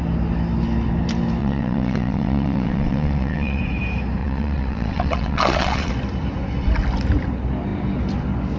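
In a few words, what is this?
fish splash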